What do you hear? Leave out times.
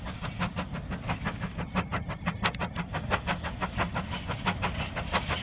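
Steam locomotive working past with a train of coaches, its exhaust beats coming fast and even.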